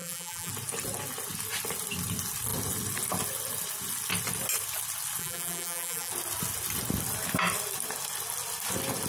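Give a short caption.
Ariselu dough disc of rice flour and jaggery deep-frying in hot oil and ghee: a steady sizzle of bubbling oil.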